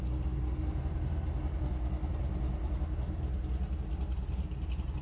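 Cammed V8 engine idling with a choppy lope: the uneven, pulsing idle of an aggressive camshaft.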